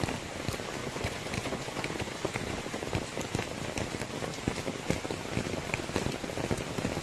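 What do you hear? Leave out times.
Steady rain falling on garden foliage, a dense patter of drops.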